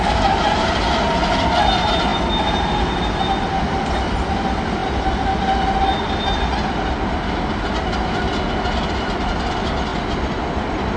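Freight train rolling past on the rails: a steady rumble of wagons with a whining tone from the running gear that fades after about six seconds.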